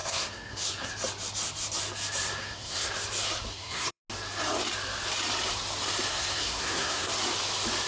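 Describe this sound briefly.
Paper towel rubbing back and forth over a ridged griddle hotplate, wiping off cooking grease.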